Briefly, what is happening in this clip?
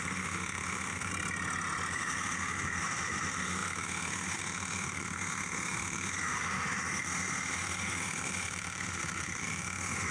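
Tractor engine idling steadily, an even chugging at a constant pitch with no revving.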